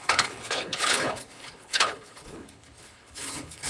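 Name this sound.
scraper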